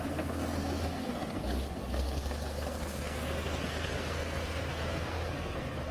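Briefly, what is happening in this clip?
Heavy diesel earthmoving machinery at work: bulldozer and dump truck engines running with a deep, continuous rumble, their pitch rising and falling a couple of times as they work.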